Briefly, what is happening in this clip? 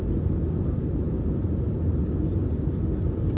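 Steady cabin noise of an Airbus A319-132 in the climb: the low drone of its IAE V2500 engines and the airflow, heard from a window seat by the wing.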